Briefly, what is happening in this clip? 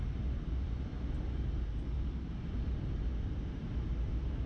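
Steady cabin noise inside a Boeing 717 on final approach: a constant low rumble of airflow and engines through the fuselage, with no change in pitch.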